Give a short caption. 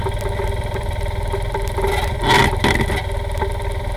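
Polaris RZR side-by-side's engine heard from inside the cab.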